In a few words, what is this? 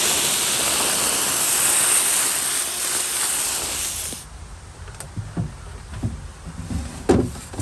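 vacuum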